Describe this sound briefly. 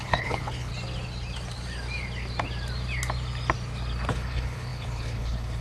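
Outdoor pond ambience: scattered short bird chirps and a few faint clicks over a steady low hum and a thin high steady tone.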